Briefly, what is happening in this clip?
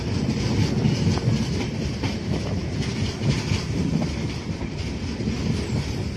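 Passenger train running on the rails: a steady rumble of wheels with faint scattered clicks, recorded from the train while it runs close alongside another train's coaches.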